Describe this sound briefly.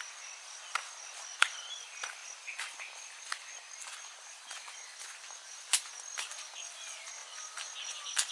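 Crickets chirping in a steady, fast-pulsing trill, with scattered short bird chirps and a few sharp clicks over it.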